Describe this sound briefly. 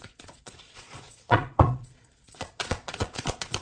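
Tarot cards being shuffled by hand to draw a card: a run of quick papery clicks and flicks.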